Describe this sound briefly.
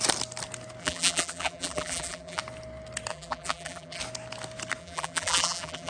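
Foil Pokémon booster-pack wrapper crinkling and crackling in the fingers as its stubborn crimped seal is worked at, until the foil tears open.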